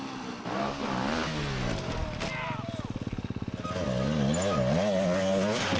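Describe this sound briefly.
Enduro dirt bike engines revving hard in repeated bursts, their pitch sweeping up and down, as the bikes struggle for grip on steep ground, with some clattering.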